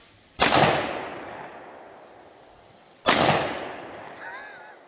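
Two semi-automatic pistol shots about two and a half seconds apart, each ringing out with a long echoing tail.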